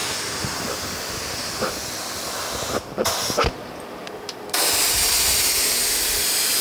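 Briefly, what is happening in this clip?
Small StartingLine spray gun hissing as compressed air atomises black base coat, in long passes broken by several short pauses.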